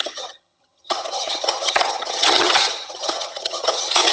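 Plastic sport-stacking cups clattering rapidly as they are stacked up and knocked down on a stacking mat. The clatter starts about a second in, after a brief pause.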